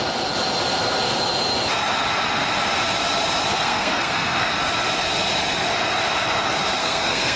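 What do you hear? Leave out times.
F-35B Lightning II fighter's Pratt & Whitney F135 turbofan running at ground idle: a steady, loud jet whine with a high piercing tone over a rushing hiss.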